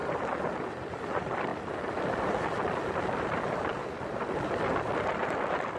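Wind rushing over the microphone of a motorcycle riding at road speed, a steady loud rush that swells and dips slightly, with the bike's running and road noise mixed in.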